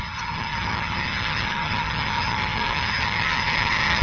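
Twin jet engines of a distant Eurofighter Typhoon running as it taxis: a steady rushing noise with a thin high whine, slowly growing louder.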